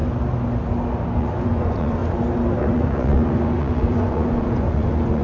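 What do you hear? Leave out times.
Steady engine drone with a low rumble and a held hum, over outdoor city background noise.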